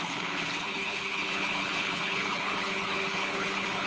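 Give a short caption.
Electric countertop blender running on peeled peaches, ice and water.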